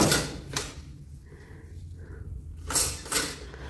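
Philips two-slot toaster's bread-carriage lever being pushed down and springing back up with a clattering click, once at the start and again about three seconds in.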